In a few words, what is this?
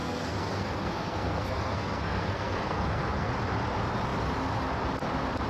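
metro train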